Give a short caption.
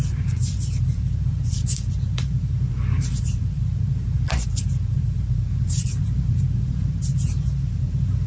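Long acrylic nails clicking and tapping together, with soft swishes of hands moving close to the microphone, over a steady low hum.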